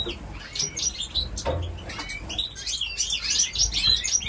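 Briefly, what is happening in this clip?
A flock of small aviary birds chirping and chattering continuously, many short quick calls overlapping.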